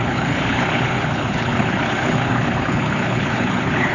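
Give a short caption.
Merlo Roto rotating telehandler running steadily under hydraulic load as its telescopic boom extends, the diesel engine and hydraulics making a constant drone.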